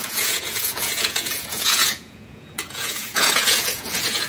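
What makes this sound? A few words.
trowel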